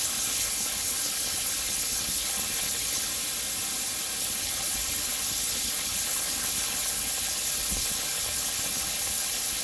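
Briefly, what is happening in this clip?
Beef pieces searing in a smoking-hot nonstick pan.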